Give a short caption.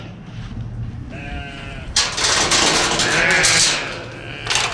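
A mixed flock of sheep and goats bleating.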